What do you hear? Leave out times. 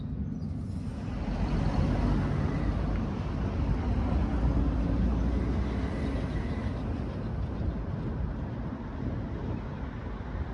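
Tram running on street track.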